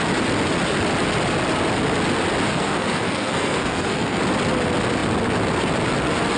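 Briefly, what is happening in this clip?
Force India VJM05 Formula 1 car's 2.4-litre Mercedes V8 running at high revs on track. Its pitch sags and climbs again, with sharp steps at the gear changes.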